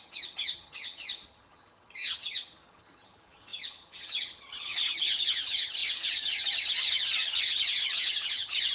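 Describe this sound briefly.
Rose-ringed parakeets giving harsh, rapid screeching alarm calls while mobbing a monitor lizard at their nest hole.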